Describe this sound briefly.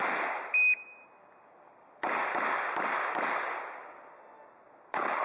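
Revolver gunfire: strings of rapid shots, several in a row, each shot trailing off in echo.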